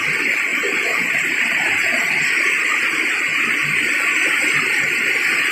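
Heavy downpour: a steady, even hiss of hard-falling rain.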